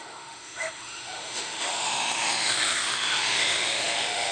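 Small engine running steadily, growing louder from about one and a half seconds in, with a few dog barks in the first second.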